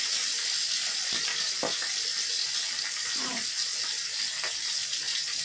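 Whole fish frying in hot cooking oil in a wok, a steady high sizzle, with a few faint clicks and knocks.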